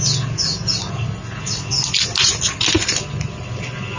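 Handling noises of a foil drink pouch and a cardboard food box: a few sharp crinkles and taps, bunched about two to three seconds in.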